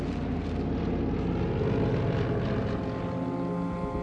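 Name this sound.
propeller aircraft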